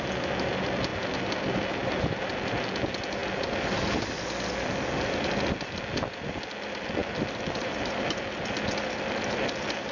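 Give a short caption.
Wheeled pet trailer rolling over pavement: a steady rolling rumble with continuous fine rattling.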